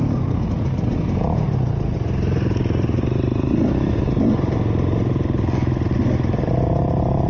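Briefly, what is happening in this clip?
Dirt bike engines running and revving, heard from on board the rider's own bike, with other bikes close by on the trail.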